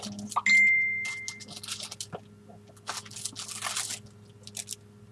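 Rustling and light clicking of craft supplies being handled. About half a second in, one sharp ding rings and fades over about a second.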